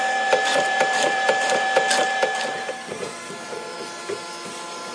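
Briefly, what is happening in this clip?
Band saw running and cutting a hardwood door stile.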